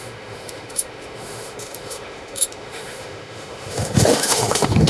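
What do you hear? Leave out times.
Small metal parts clinking and clicking as a vintage bicycle saddle's clamp pieces, washers and nuts are handled and fitted onto its steel rails.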